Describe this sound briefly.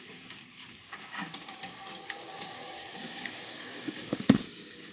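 Model Union Pacific GP20 locomotive running along the track.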